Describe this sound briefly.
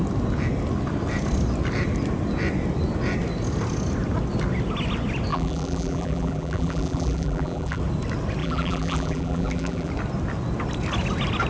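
Male tufted ducks calling in courtship: a steady run of short, high whistling calls, over a constant low background noise.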